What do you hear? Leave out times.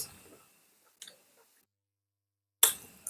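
Close-miked mukbang eating sounds: two people chewing and lip-smacking on boiled pork and greens eaten with their fingers, a rapid string of wet clicks and smacks.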